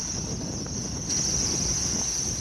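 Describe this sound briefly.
Wind buffeting the microphone.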